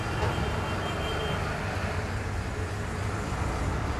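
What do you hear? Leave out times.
Knife cutting raw chicken breast on a stone grinding slab.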